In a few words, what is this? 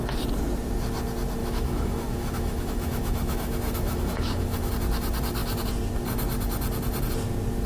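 coloured pencil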